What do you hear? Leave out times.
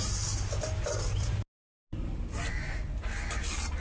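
Crows cawing repeatedly over a low steady rumble.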